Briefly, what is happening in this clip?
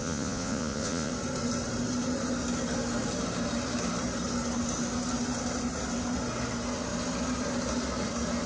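Bekamak BMSY 320 DGH double-mitre metal-cutting bandsaw running: a steady mechanical hum with a high hiss and occasional light ticks.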